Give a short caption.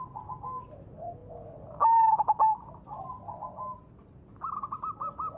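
Zebra dove (perkutut) cooing.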